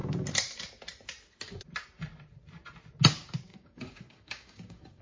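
Slow cooker's glass lid set onto the crock: a short scraping rustle, then a run of sharp clicks and taps as it settles and is adjusted on the rim, the loudest about three seconds in.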